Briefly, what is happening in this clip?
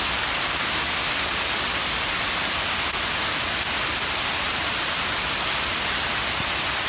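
Steady rain falling on the leaves of a woodland canopy, an even hiss.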